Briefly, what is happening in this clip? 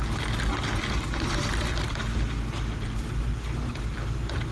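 SDLG hydraulic excavator's diesel engine running steadily while the bucket digs.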